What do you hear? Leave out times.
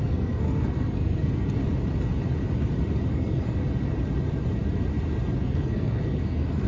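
Airbus A350's Rolls-Royce Trent XWB engines at takeoff thrust, heard inside the cabin: a steady, heavy rumble with a faint high whine over it.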